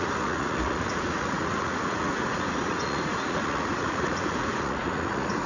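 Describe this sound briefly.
A steady rushing noise with no distinct events.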